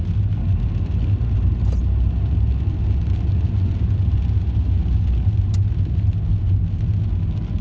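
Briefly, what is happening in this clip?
Inside a moving Audi A2's cabin in the rain: steady low engine and road rumble.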